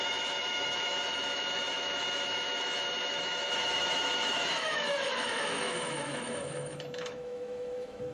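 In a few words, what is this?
lathe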